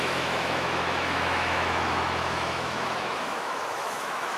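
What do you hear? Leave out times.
Steady road-traffic noise, with vehicles swelling past now and then.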